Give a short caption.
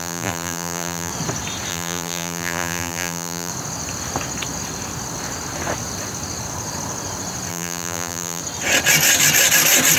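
Handsaw cutting through a birch log in fast, rhythmic strokes.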